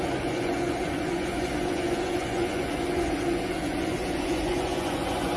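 ATC CNC router's X and Y axis drive motors moving the gantry slowly back to its home position during homing: a steady machine hum with a constant whine.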